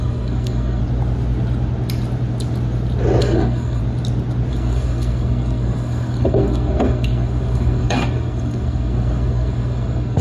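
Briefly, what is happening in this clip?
Glassware and dishes knocked on a table.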